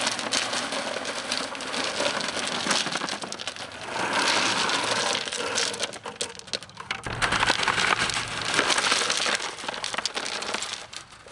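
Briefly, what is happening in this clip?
Small rocks poured from a plastic bucket onto a wire-mesh sifting screen in a wooden frame, clattering against the mesh and against each other. The rattle comes in about four long pours with short breaks between them.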